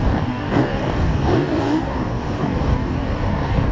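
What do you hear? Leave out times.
Motocross dirt bike engine revving up and down as it rides the track, heard close up from a camera mounted on the bike itself, with the rise and fall of the throttle repeating through the corners and straights.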